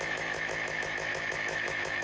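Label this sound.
motorcycle engine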